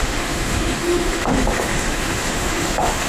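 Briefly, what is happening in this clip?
Chopped eggplant, pepper and tomato sizzling steadily in a nonstick frying pan while being stirred with a wooden spoon, which knocks against the pan several times.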